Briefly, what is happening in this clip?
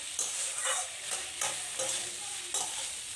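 A long metal spatula stirring and scraping a potato, soya chunk and tomato curry in a metal kadai, with irregular sharp clinks against the pan over a steady sizzle of frying.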